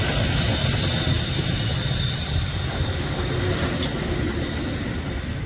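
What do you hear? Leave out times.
A train rolling on the rails: a steady low rumble of wheels on track.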